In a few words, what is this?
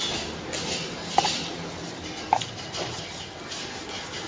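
spoon and bowl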